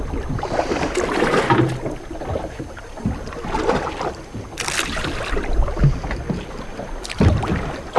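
Water sloshing and slapping against the hull of an anchored boat, with irregular light splashes as handfuls of oat-and-chum mix are thrown over the side.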